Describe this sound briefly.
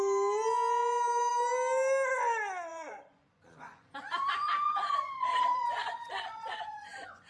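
A husky howling.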